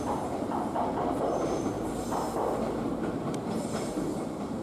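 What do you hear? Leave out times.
JR West 115 series electric train rolling slowly over the station points.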